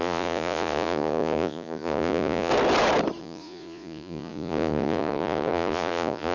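Wind buffeting the microphone in two long gusts, with a quieter lull of a second or so in the middle.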